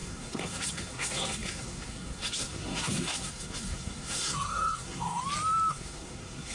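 Infant long-tailed macaque crying with thin, high whimpering coos, each a short note that rises and then falls, given three times: once at the start and twice in quick succession about two-thirds of the way through. Scattered clicks and rustles run underneath, with a louder sharp knock near the middle.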